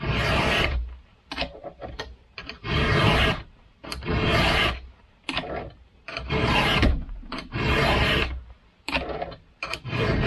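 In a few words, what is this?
file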